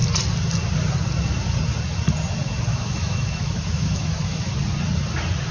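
Steady low outdoor background rumble, with a few faint high chirps in the first half-second and again near the end.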